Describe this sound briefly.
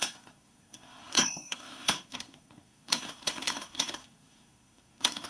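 Manual typewriter keys clacking in quick, irregular runs with short pauses between them.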